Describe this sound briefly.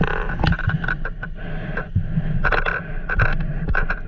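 Ride down a water slide.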